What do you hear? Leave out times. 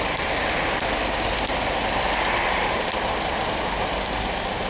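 Steady outdoor background noise with a low rumble, broken by a few short, sharp clicks.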